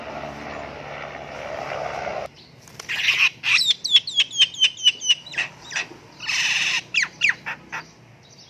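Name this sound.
myna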